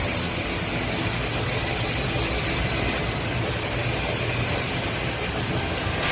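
Steady mechanical drone of a metal lathe in a machine shop. About five and a half seconds in, a louder hiss joins it.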